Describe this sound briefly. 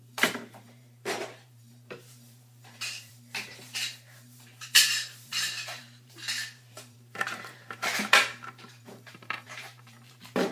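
Small plastic toy pieces clacking and knocking on a tabletop as they are set down and moved around by hand, with a few longer stretches of handling and rustling. A steady low hum runs underneath.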